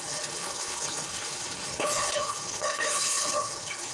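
A wooden spoon scrapes fried mutton out of a pan onto rice in a metal pot. Three metal knocks come in the second half, each ringing briefly, over a low steady hiss.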